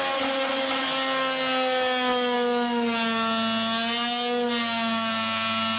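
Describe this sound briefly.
Oscillating multi-tool with a small saw blade cutting into a wooden door: a loud, steady, pitched buzz whose pitch sags and wavers again and again as the blade bites into the wood and is eased off.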